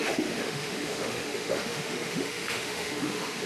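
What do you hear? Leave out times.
Water rushing and churning steadily in a bubble-filled bathtub.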